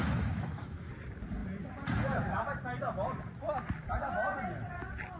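Three loud, sharp thuds, two close together at the start and a third about two seconds later, followed by several voices in a scuffle.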